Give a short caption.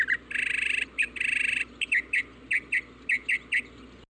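Birds chirping.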